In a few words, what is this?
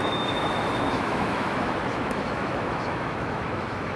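ambient noise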